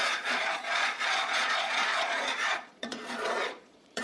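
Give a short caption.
Flat-tipped spoon stirring thick tomato gravy and scraping it along the bottom and sides of an aluminum pot.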